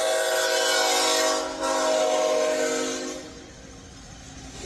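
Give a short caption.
Norfolk Southern diesel freight locomotive sounding its multi-note air horn in a series of long blasts for a grade crossing, over the low rumble of the train.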